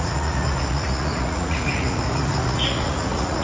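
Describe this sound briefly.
Steady, high-pitched insect chorus of crickets or similar insects droning without a break.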